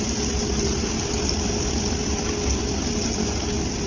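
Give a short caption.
Spice-coated chena (elephant foot yam) pieces sizzling as they deep-fry in hot oil in a pot.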